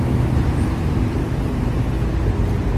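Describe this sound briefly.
Nearby road traffic.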